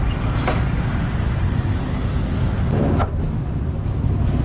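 Steady low rumble of road traffic passing close by, with two short sharp knocks, the louder one about three seconds in.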